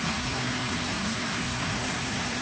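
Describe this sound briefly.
Sawmill machinery running steadily: a constant engine-like hum under a broad hiss.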